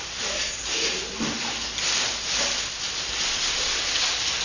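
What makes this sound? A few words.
leaves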